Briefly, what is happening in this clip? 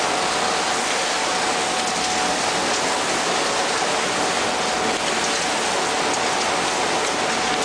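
Putzmeister SPM 4210 shotcrete sprayer at work: a steady, loud rushing hiss of concrete and compressed air blasting from the nozzle onto rock, with a thin steady whine running through it.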